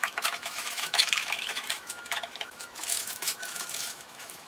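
Plastic packaging crinkling and rustling as it is unpacked and handled, with many small crackles and clicks.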